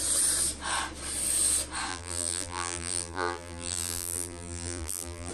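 A person slurping spicy instant noodles from a fork, a run of short sucking slurps.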